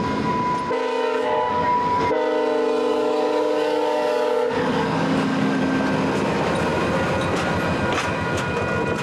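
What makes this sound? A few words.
passenger train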